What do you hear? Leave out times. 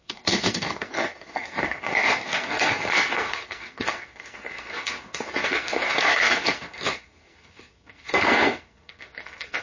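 Action figure's plastic blister packaging being opened.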